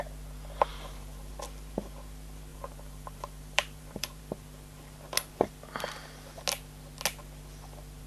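Irregular small clicks and taps of a hex driver and plastic and metal RC car chassis parts being handled as a stubborn part is worked into place, over a faint steady low hum.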